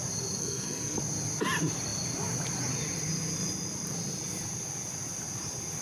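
Steady high-pitched drone of insects. Two short sharp sounds come close together, a little under one and a half seconds in; the first is the loudest thing heard.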